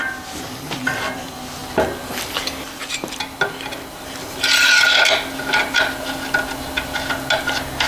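A flare nut on a brass gas line being threaded by hand onto a brass elbow fitting clamped in a bench vise: light metal clicks and taps, with a short scraping rub about four seconds in.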